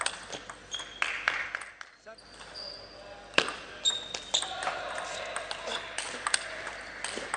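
Table tennis ball clicking off bats and bouncing on the table in quick irregular strokes during rallies, with short high squeaks of players' shoes on the court floor.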